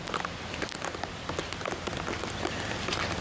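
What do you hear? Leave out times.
Steady light rain falling on grass and leaves, with scattered sharp taps of drops throughout.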